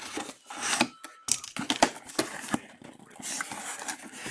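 Cardboard box being handled and opened by hand: irregular scraping and rustling of cardboard with short knocks.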